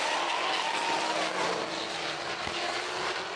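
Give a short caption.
A pack of stock race cars running at speed around an asphalt oval, with several engines together and their pitch slowly falling as they pass.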